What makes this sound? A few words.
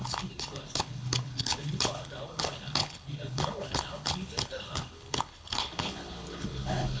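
trading cards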